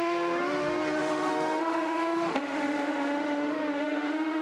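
Racing motorcycle engines at high revs, their pitch climbing slowly as the bikes accelerate along the track. A single sharp click about halfway through.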